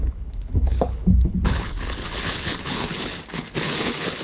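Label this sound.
plastic bag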